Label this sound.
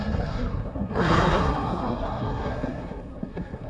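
water and wind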